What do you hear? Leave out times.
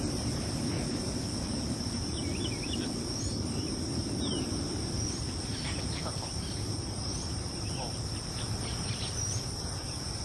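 A steady insect chorus sounding two unbroken high-pitched tones.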